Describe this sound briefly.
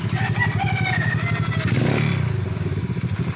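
Neptune 125 motorcycle engine idling steadily through an aftermarket muffler.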